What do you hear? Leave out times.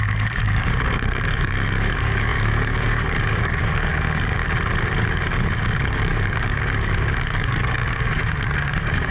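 Dual-sport motorcycle engine running under way on a gravel road, under a steady rushing noise; the engine note rises and falls a couple of times with the throttle.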